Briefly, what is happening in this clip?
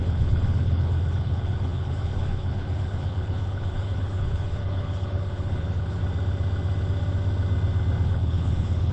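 VDL Citea LLE 120 city bus's Euro 6 diesel engine with a Voith automatic gearbox, running under way: a steady rumble that swells and eases several times as the bus drives, with a faint rising whine at times.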